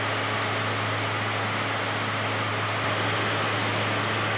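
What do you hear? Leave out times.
Cabin noise of a high-wing propeller airplane in flight.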